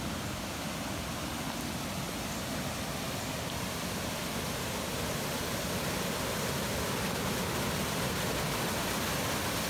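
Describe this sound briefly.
Rushing, churning floodwater in a swollen creek.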